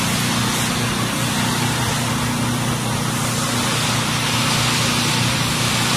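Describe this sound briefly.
Bridge-type CNC vertical surface grinding machine grinding the face of a large metal ring under flood coolant: a steady machine hum with an even hiss of grinding and coolant spray.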